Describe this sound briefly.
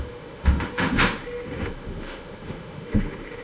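Handling noises as a plastic cup of acrylic pour paint is turned over onto a light switch plate on cardboard and dragged across it: a handful of soft, short knocks and rubs.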